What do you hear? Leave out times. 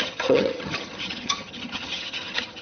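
Plastic taillight wiring-harness connectors being handled and plugged together: rustling of the wires with small rattles and a few sharp clicks.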